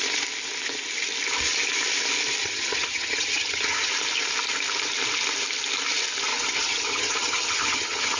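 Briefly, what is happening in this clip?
Raw chicken thigh pieces sizzling as they fry in hot oil with softened onion in a pot, a metal spoon stirring and now and then knocking lightly on the pot.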